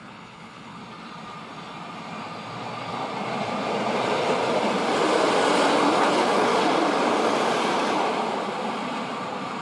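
A vintage CPH rail motor set passing close by on the track. Its engine and wheel noise grows as it approaches, is loudest for a few seconds around the middle as the cars go by, then fades as it runs away.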